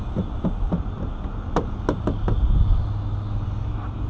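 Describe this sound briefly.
Auto-glass urethane cutting blade being struck and worked along the edge of the glass.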